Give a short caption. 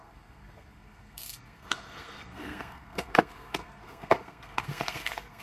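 Objects being handled.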